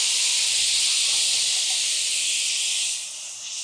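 Marinated cubed beef and its juices sizzling on a hot Pit Boss 5-burner flat-top griddle as they are tipped from a glass bowl, a steady high hiss that eases about three seconds in. A sharp click near the end.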